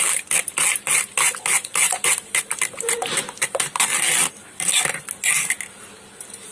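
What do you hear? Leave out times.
Spoon stirring raw mango pana in a stainless steel bowl, with rapid clinks and scrapes against the steel as ground mint paste is mixed into the strained pulp.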